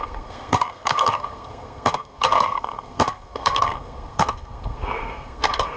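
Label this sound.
paintball marker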